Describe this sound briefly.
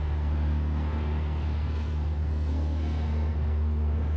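Steady road and wind noise of an aluminium tinny being towed on its trailer along a road.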